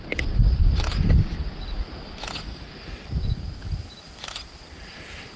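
DSLR camera shutter clicking four times at uneven intervals.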